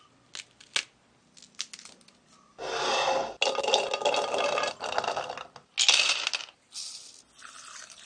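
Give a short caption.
Pomegranates being cut and their rind cracked and torn apart by hand: a run of short snaps, crackles and tearing sounds.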